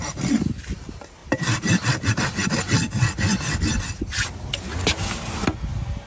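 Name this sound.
hoof rasp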